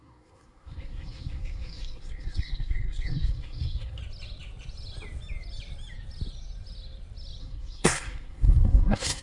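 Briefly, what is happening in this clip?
Small birds chirping in a quick repeated series over wind rumble on the microphone.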